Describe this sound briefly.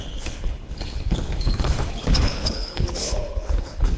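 Indoor football game in a sports hall, heard from a chest-mounted camera on a running player: many short high squeaks of sneakers on the hall floor over a steady run of footfalls and thuds from the ball.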